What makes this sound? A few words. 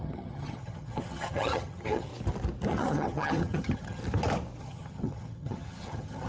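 zipper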